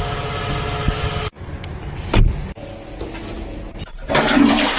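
Car noise in several short clips cut together, with steady tones in the first second and a half and a brief loud thump about two and a half seconds in.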